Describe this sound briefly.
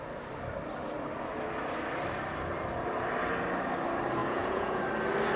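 A motor vehicle's engine running steadily.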